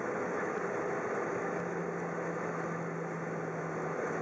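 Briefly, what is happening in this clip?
Airbus A320 cabin noise from a seat over the wing: a steady rush of airflow and engine drone.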